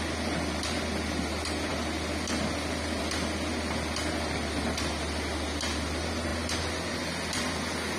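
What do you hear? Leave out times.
Diesel engine of a Komatsu hydraulic excavator running steadily with a low hum while it loads sand into a dump truck.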